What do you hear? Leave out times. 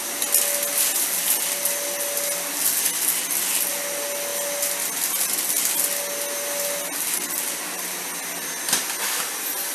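A Dyson DC65 Animal upright vacuum runs steadily with a high whine.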